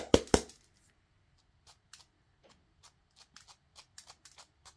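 A few sharp knocks right at the start, then a scatter of light, irregular ticks as loose fake sprinkles are pushed around and drop onto a metal baking sheet.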